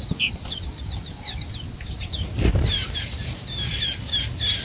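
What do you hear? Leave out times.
White-eye nestlings begging: a few high chirps.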